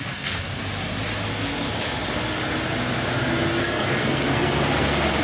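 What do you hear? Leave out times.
Trucks passing on a road.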